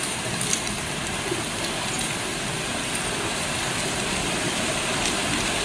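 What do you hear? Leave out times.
Masala-coated fish steaks sizzling in hot oil on an iron tawa over a wood fire, with the steady rush of stream water behind.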